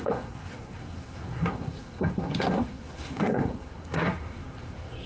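A string of sharp clacks and knocks from a side-lever PCP air rifle being worked during a target-shooting test, the loudest one about a second before the end.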